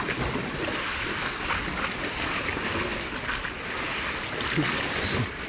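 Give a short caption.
Steady rushing of wind on the microphone over the wash of the sea against rocks.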